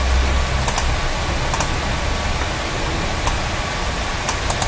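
Computer mouse buttons clicking about eight times, several in quick pairs, over a faint steady low hum.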